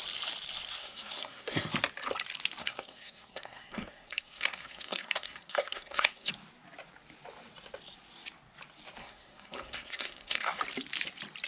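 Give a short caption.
Water poured from a plastic bucket and scoop into a basin and shelled tamarind washed by hand in it, splashing and sloshing in several spells. A few sharp knocks of the containers.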